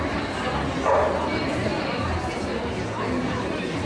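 A golden retriever barks once, briefly, about a second in, over a steady murmur of people talking.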